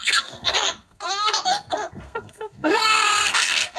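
A baby laughing in several high-pitched bouts, the longest about three seconds in.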